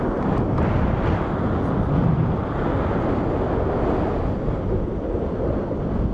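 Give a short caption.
Wind rushing over the camera microphone of a tandem paraglider in flight, a loud, steady rumbling hiss.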